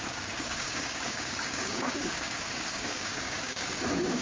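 Breaded chicken frying in hot oil in a shallow pan, a steady sizzle and bubbling. A few brief low sounds come about two seconds in and near the end.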